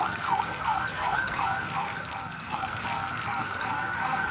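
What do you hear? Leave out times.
Emergency vehicle siren in fast yelp mode.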